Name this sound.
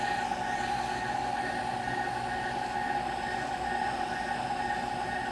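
lathe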